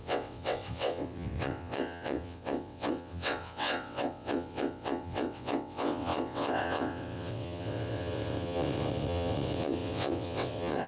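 12-volt electric fuel pump ticking steadily, about three clicks a second, as it pumps fuel to the carburetor. The ticking stops about six and a half seconds in, leaving a faint steady hum, then a few more clicks come near the end.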